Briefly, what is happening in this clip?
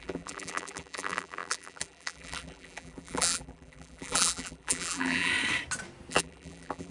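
Kitchen knife mincing onion on a wooden cutting board: irregular taps and knocks of the blade against the board.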